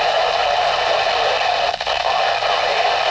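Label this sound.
weather radio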